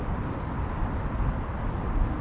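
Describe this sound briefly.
A thin, wavering wail that comes and goes in long drawn-out stretches over a steady low rumble, presented as the lament of an unseen woman.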